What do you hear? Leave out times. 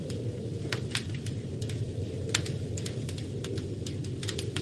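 Wood fire crackling.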